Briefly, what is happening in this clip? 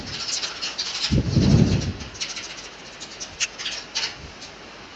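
Computer keyboard typing: irregular runs of soft key clicks, with a few low muffled sounds in between.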